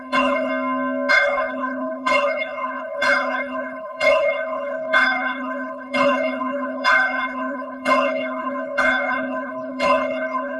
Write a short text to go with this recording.
The Bonlez bell manually ringed in the tower. It's a very poor system and dirty place. This is not ringed frequently, unfortunately. This is the smallest bell, an old one. In first, as I begin a religious act, I ring an angelus.